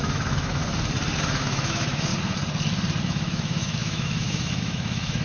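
Go-kart's small pull-start gasoline engine running steadily as the kart is driven.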